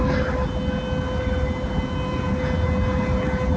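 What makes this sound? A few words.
hum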